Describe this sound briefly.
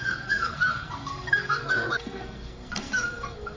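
Golden retriever puppy whining.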